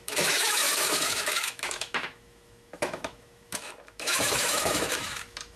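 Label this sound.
impact driver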